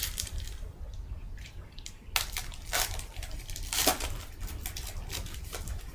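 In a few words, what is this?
card pack wrapper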